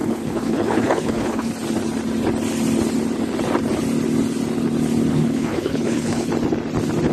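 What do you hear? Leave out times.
Motorboat engine running steadily at speed while towing a parasail, with wind buffeting the microphone and water rushing past the hull.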